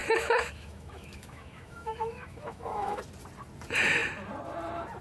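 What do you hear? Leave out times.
Chickens squawking in several loud clustered bursts.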